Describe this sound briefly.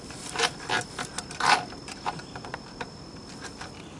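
Irregular clicks and knocks of hands working hardware into the holes of a PVC pipe fitted on a metal pole.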